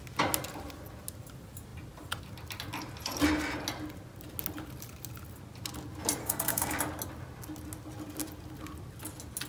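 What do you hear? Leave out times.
Budgies moving about a wire cage: four or so scattered clicks and rattles against perches and wire, over a faint steady hum.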